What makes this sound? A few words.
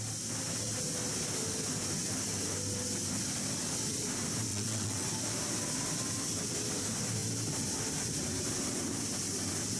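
ambience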